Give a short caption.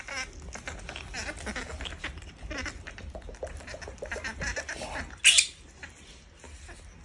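Baby macaque making soft squeaks and whimpers.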